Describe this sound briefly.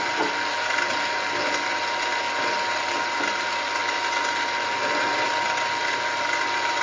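Mill-drill running steadily under power, a steady mechanical whine with a deburring countersink spinning in the chuck. A few faint ticks and scrapes come as the drilled steel plate is slid around under the cutter to deburr the backs of the holes.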